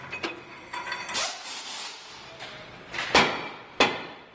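Light clinks of metal parts, then two sharp, loud metal-on-metal strikes about half a second apart a little over three seconds in, each ringing briefly.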